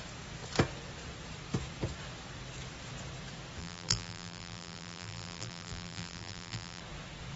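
Metal spoon spreading crème fraîche on bread, clicking a few times against the stainless steel platter beneath, the loudest click about a second in. Otherwise near silence with a faint low hum.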